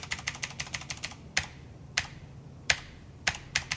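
Computer keyboard key tapped over and over: a quick run of presses, then single presses about half a second apart, then a few quicker ones near the end.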